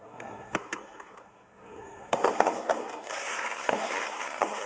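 Aerial fireworks shells bursting: a few sharp bangs, the loudest a little over two seconds in, then a dense run of small crackling pops from the glittering gold stars through the second half.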